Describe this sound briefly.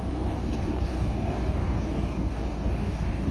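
Diesel engine of a truck-mounted crane running steadily at a constant low rumble while the hydraulic crane lowers a slung bundle of boards.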